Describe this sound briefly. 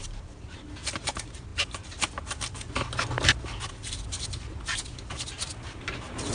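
Small plastic and metal door-lock parts scrubbed with paintbrushes in a plastic tub of solvent: bristles scrubbing and irregular small clicks of parts and brush handles against the tub.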